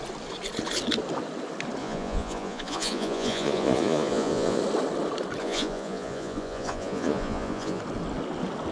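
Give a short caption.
Sea waves washing steadily against a rocky shore, swelling and easing, with a few short clicks from mussel shells and a small cutting tool being handled.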